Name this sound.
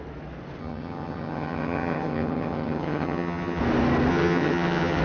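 noise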